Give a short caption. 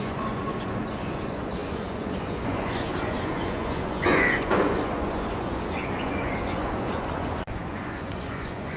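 A crow cawing.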